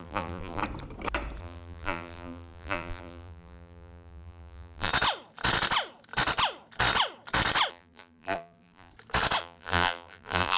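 Pneumatic impact wrench loosening wheel lug bolts in short, loud bursts about two a second, each dropping in pitch, starting about four and a half seconds in. Before that, a few faint clicks as a floor jack is pumped.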